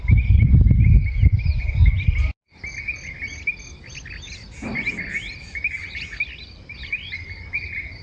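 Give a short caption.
Insects chirping in steady, fast-pulsed trills, with a few bird calls above them, over a loud low rumble.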